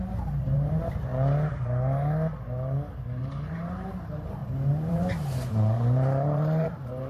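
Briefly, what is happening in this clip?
A car engine revving hard up and down over and over.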